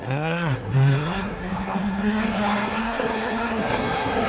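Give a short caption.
Rally cars' turbocharged four-cylinder engines at high revs on a loose gravel stage. The pitch climbs and drops with gear changes and lifts.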